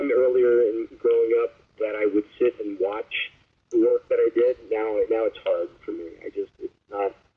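Only speech: a person talking steadily in short phrases with brief pauses, the sound narrow and thin like a voice over a call or radio.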